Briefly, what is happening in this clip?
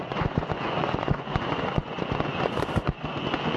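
A beehive rack of bottle rockets firing into a crowd: a dense, unbroken barrage of cracks and pops, with a steady high-pitched tone running through it.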